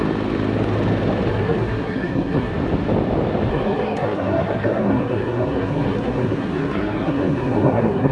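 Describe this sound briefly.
Bell CH-146 Griffon search-and-rescue helicopter taking off and climbing away.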